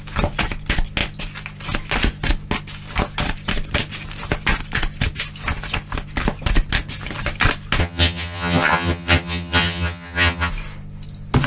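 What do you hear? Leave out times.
A deck of tarot cards shuffled by hand: a long run of quick, soft card slaps and flicks.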